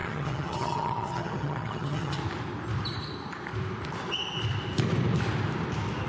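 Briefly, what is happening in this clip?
Table tennis ball clicking back and forth off paddles and table in a rally, the hits irregular and echoing in a large hall, over a background of voices.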